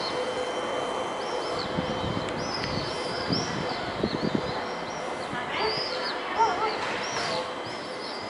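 Small birds chirping again and again, short high arched chirps, over a steady background hum.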